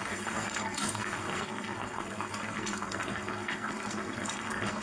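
Fish curry bubbling on the boil in a kadai, a steady patter of small pops and burbles, with a single sharp knock about a second in.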